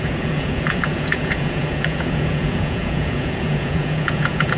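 Sharp clicks of the Roland SP-540V printer's control-panel keys being pressed as alignment values are entered: a few separate presses in the first two seconds, then a quick run of about six near the end. A steady low hum runs underneath.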